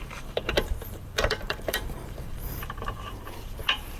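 Sharp metallic clicks and clacks of hydraulic quick-coupler fittings and their dust covers being handled at a tractor's loader valve. There is a cluster of clicks about one and a half seconds in, and the loudest click comes near the end.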